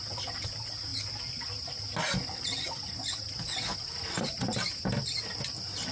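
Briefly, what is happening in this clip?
Steady high-pitched drone of insects, cricket-like.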